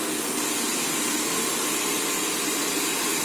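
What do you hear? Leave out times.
Robot vacuum cleaner running, a steady even whir with a hiss of its suction fan.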